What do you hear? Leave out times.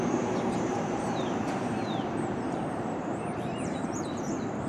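Steady rumble of a Bombardier R62A subway train pulling away along the elevated track, under a constant hum of city noise, with many short chirps of small birds throughout.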